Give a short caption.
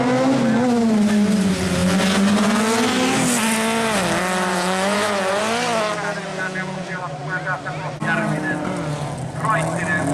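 Several folk-race cars racing together, their engines revving hard and rising and falling in pitch as they accelerate, shift and lift through the bends.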